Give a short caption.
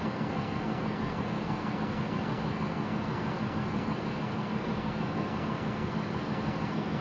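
Heavy diesel engines of mobile cranes running steadily during a tandem lift, a constant drone that does not change.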